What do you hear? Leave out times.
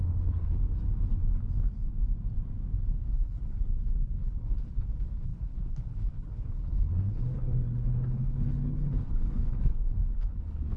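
Mercedes-Benz C63 AMG (W204) naturally aspirated 6.2-litre V8 heard from inside the cabin while driving.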